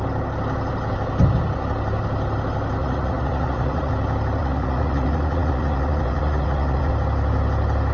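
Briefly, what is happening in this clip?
2005 Peterbilt 357 dump truck's diesel engine idling steadily while the raised dump body lowers.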